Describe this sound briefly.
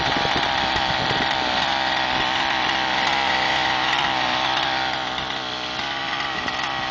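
Zenoah G270RC two-stroke gasoline engine of an RC helicopter running on the ground. It holds a steady speed for about half the time.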